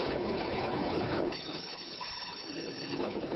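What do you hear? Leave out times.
Freight train of tank cars rolling past on jointed track.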